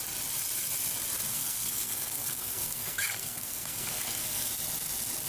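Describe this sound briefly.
Hotteok frying in oil on a griddle: a steady sizzle with a few sharp clicks scattered through it.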